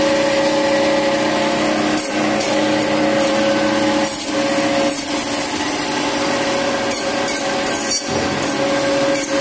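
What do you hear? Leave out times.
La Minerva electric meat band saw running with a steady hum and high whine, its blade rasping in short, repeated strokes as bone-in mutton is pushed through and cut into cubes.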